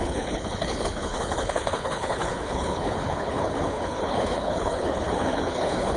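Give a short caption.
Freight cars rolling past at close range: a steady rumble of steel wheels on the rails that does not let up.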